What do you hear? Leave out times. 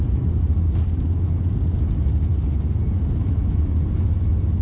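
Airliner cabin noise heard at a window seat: a loud, steady low rumble of the jet engines as the plane rolls along the taxiway, with no sudden changes.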